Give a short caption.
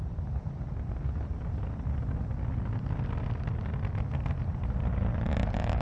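Falcon 9 first stage's nine Merlin engines in powered ascent.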